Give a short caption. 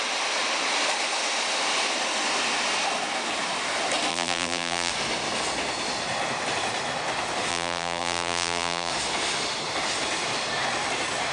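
Freight trains passing on the rails, their wheels clattering over the rail joints.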